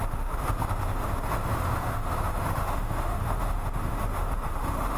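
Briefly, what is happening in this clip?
Porsche 944 Spec race car heard from inside the cabin at speed: the four-cylinder engine running hard under load over steady wind and road noise.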